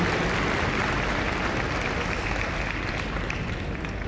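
Audience applause, gradually dying away.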